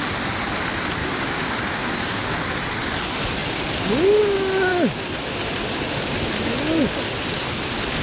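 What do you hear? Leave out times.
Heavy rain mixed with hail pouring down steadily in a dense, even hiss.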